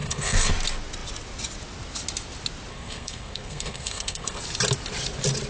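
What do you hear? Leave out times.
Hard plastic model-kit parts clicking and tapping as the front skirt armor of a Master Grade Duel Gundam is pressed and fitted onto its pegs. The clicks are small and irregular.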